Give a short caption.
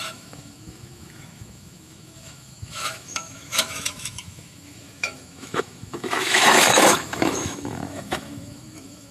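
Spanner clinking and clicking on the bolts of a mini tiller as they are checked and tightened: scattered light metal clicks.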